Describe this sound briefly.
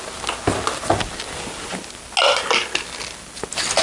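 Small glass mustard jar being handled: a few light clicks and knocks.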